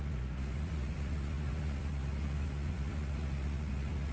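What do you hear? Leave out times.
Steady, loud low drone of a light aircraft's engine heard inside the cabin in flight, with no change in pace.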